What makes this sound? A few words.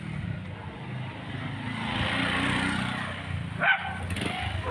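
dog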